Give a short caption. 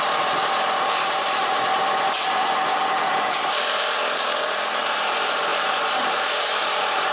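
Homemade wood-processing machine's electric motors running steadily, with a steady mechanical whine.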